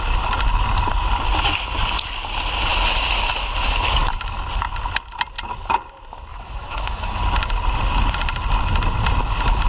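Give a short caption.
Mountain bike rolling fast over a dirt forest trail: steady rumble and rattle of tyres and frame on the rough ground, with wind buffeting the microphone and a few sharp knocks over bumps.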